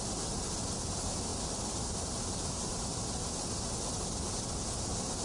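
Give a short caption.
Steady white noise, an even hiss that does not change in level or character, of the kind played to soothe a crying baby to sleep.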